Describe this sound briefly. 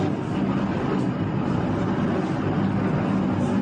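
Hand-cranked grain mill grinding wheat into flour, a steady, loud rumble as the crank and flywheel keep turning, with the voices of the crowd around it mixed in.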